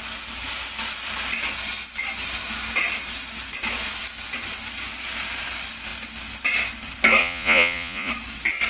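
Vegetables sizzling in a hot wok while a metal spatula scrapes and tosses them, in repeated strokes over a steady frying hiss. The scraping is loudest about seven seconds in.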